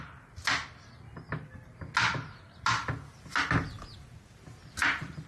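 Kitchen knife chopping tomatillos into large chunks on a plastic cutting board: about nine sharp chops at an uneven pace, roughly one a second or a little faster.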